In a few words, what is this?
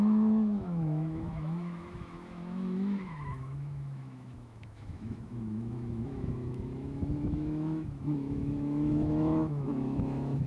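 rally car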